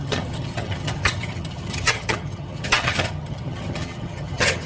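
Aluminium foil pans and their clear plastic lids being handled and pulled from a stack, giving scattered sharp clicks and crinkles, about seven of them over a few seconds.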